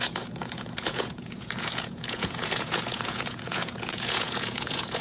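Plastic snack packet being cut open with scissors and handled: the wrapper crinkles and crackles throughout, with a few sharper snaps and snips.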